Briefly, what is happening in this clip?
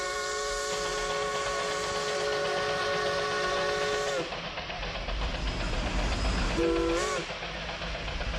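Multi-tone steam whistle blowing in blasts.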